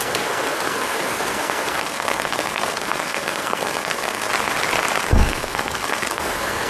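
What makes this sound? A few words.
rain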